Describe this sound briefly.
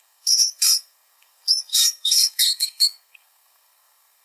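Small rodent squeaking: clusters of short, very high-pitched squeaks, a few in quick succession.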